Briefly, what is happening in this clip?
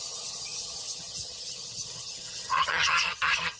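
Two Chinese geese, one brown and one white, honking.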